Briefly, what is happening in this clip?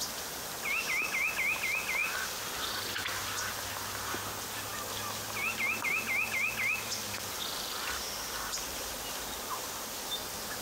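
Wild turkey toms gobbling.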